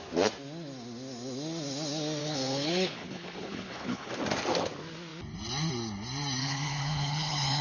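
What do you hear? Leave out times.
Off-road motorcycle engines revving, pitch rising and falling with the throttle, in two separate recordings.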